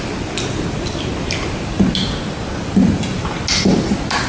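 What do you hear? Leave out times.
Ceramic spoon clinking and tapping against a stainless steel bowl while scooping pieces of dessert out of the liquid.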